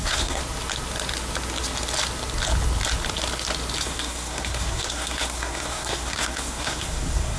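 Foil trading-card pack being peeled and torn open by hand: faint, irregular crinkling and crackling of the foil wrapper.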